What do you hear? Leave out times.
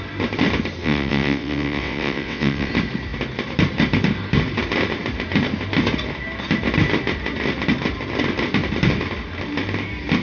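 Fireworks display: aerial shells bursting in quick succession, a dense run of sharp bangs and crackles throughout.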